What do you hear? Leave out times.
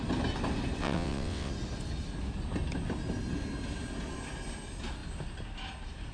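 Freight train covered hopper cars rolling past, their steel wheels rumbling and clicking over the rails.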